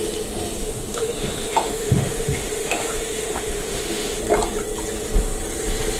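Wet hands working a pot on a spinning electric potter's wheel: scattered faint squelches and drips of wet clay and slip over the steady hum of the wheel.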